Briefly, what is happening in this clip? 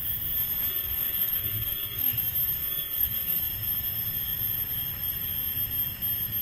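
Insects in the surrounding tropical vegetation keep up a steady, high-pitched droning chorus of several thin tones, over a low rumble.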